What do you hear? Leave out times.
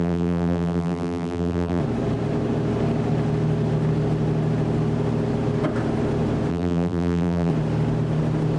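Railcar M.340's engine running steadily, heard from on board as the car travels along the track. It is a constant low hum with a noisy rumble over it.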